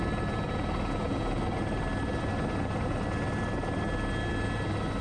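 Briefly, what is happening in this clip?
Airbus H125 (AS350 B3) helicopter heard from inside the cockpit in flight: turbine and main rotor running steadily, a loud, even drone with a steady high whine over it.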